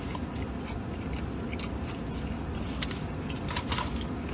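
A man biting into and chewing a mouthful of a meat-stacked sandwich, the chewing heard as scattered short mouth clicks over a steady low hum.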